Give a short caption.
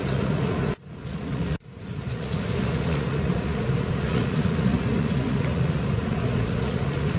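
Steady low rumbling background noise with scattered faint clicks.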